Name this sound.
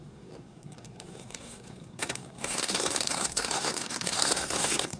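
chip bag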